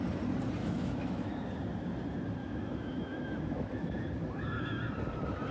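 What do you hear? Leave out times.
Arrow suspended roller coaster train rushing past on its steel track, a low rumbling rush that eases off as the train moves away, with wind noise on the microphone.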